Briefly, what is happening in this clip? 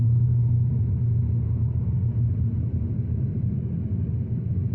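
Car cabin noise while driving.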